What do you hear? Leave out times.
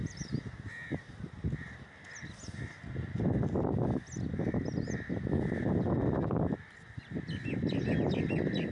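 Crows cawing again and again.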